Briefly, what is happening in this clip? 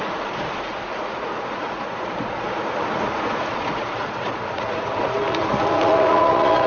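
Heavy rain beating on a car's roof and windshield, heard from inside the cabin.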